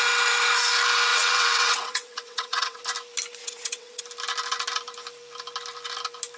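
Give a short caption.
Drill press motor running with a steady hum while the bit cuts into a metal pipe plug clamped in a vise, in two loud bouts. The first.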